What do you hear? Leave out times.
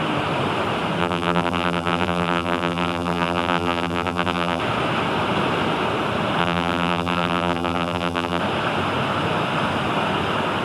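Steady rushing outdoor background noise with no distinct events.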